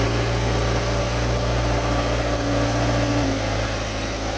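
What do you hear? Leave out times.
Case 580E backhoe loader's four-cylinder diesel engine running as the machine drives across the yard. The engine note holds steady.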